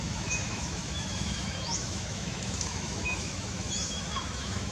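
Birds chirping, short high whistles and quick slurred notes every second or so, over a steady low rumble.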